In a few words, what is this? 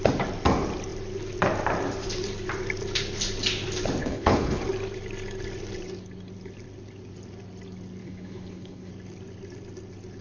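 water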